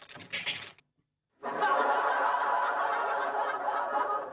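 Audience laughter from a comedy laugh track, a dense, steady wave of many people laughing that starts about one and a half seconds in. Before it comes a brief clatter.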